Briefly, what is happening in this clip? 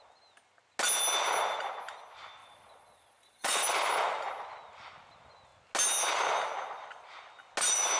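Steel targets clanging under gunfire.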